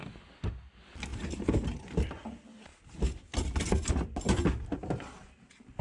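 Power tools and wire wheels clattering and knocking against each other and the wooden locker as a hand rummages through them and lifts out an angle grinder with a wire cup brush. The knocks come irregularly, in loud clusters.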